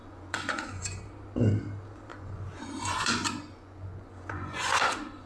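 Knife blade drawn through steamed dhokla and scraping along the bottom of a steel pan as the cake is cut into pieces: a few faint strokes about a second and a half apart.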